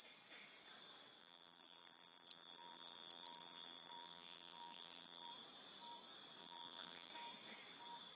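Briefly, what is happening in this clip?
Dense insect chorus, a steady high-pitched trill.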